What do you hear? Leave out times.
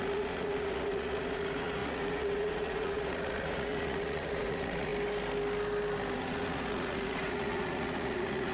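Engine of a green farm vehicle running as it drives over a field.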